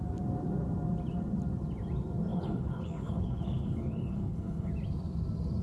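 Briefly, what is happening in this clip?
Small birds chirping repeatedly, with a steady low rumble on the microphone underneath.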